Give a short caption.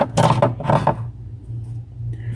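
Small handling clicks and knocks as screws are taken out and a marine circuit breaker is worked loose from its mount.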